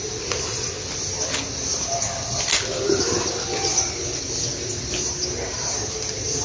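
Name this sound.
scissors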